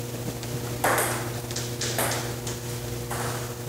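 Table tennis ball clicking off bats and table during a rally: a few sharp clicks about a second apart, over a steady low hum.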